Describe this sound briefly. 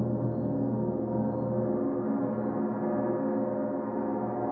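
A 39-inch KI gong sounded with a soft fleece-headed mallet, ringing in a dense, sustained wash of many steady tones with a deep hum underneath.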